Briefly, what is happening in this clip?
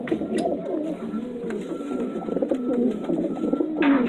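Homing pigeons cooing in their loft, many low warbling coos overlapping into a continuous sound, with a few sharp knocks now and then.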